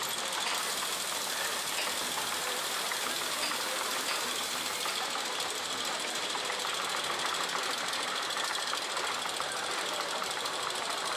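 Steady mechanical running noise with a fine rattle, like an engine running, from the fairground ride machinery around a portable roller coaster.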